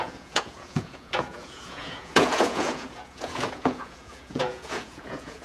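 A series of sharp knocks, about two a second at first, then coming more unevenly, the loudest a little before halfway.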